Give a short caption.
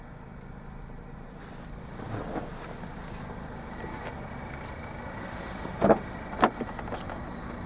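The 2014 Ford Focus's 2.0-litre four-cylinder engine idling, a steady low hum heard inside the cabin.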